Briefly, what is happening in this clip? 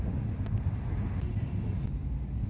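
Passenger train running along the track, heard from inside the carriage: a steady low rumble and hum from the wheels and running gear, with a few sharp clicks.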